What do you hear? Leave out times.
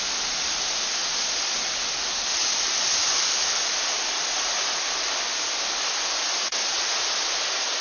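Heavy rain pouring in a gusty storm wind.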